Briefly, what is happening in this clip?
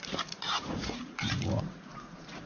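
A fork and spoon stirring and scraping in a bowl as raw shrimp salad is mixed, giving a continuous run of irregular clinks and scrapes against the bowl.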